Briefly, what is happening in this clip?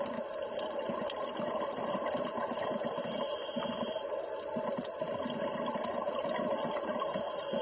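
Underwater reef ambience: a steady rushing water noise, with irregular low swells and a few scattered sharp clicks.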